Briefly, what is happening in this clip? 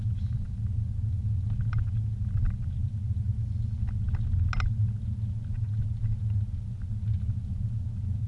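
Car driving along a paved road, heard inside the cabin: a low, steady road and engine rumble, with scattered light clicks and rattles.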